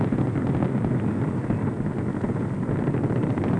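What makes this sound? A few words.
rocket engine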